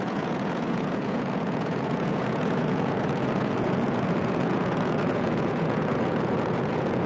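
Steady rumble of a SpaceX Falcon 9 rocket's nine first-stage Merlin engines firing during ascent, about half a minute after liftoff.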